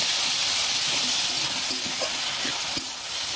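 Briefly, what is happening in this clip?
Potato, tomato and shallot pieces frying in hot oil in a metal wok, a steady sizzle with the scrape of a spatula stirring them.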